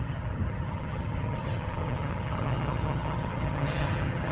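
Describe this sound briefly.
Freight locomotive's air horn: a brief blast.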